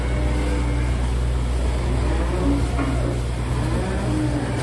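Steady low machine hum in a cattle shed, with a few faint lowing calls from cattle over it.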